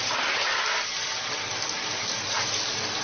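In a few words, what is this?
water tap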